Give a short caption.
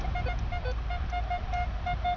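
Wind buffeting the microphone throughout.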